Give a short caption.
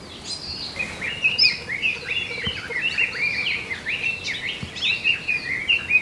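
Forest birds singing and calling.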